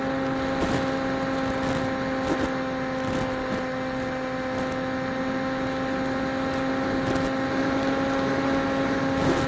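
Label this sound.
RC plane motor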